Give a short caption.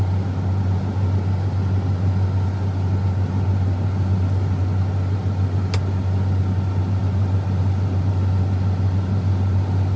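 John Deere X9 combine harvester running steadily while cutting wheat, heard from inside its cab as an even low drone.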